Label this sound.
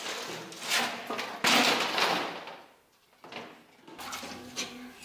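power saw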